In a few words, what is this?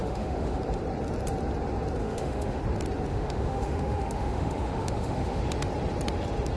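wind and fire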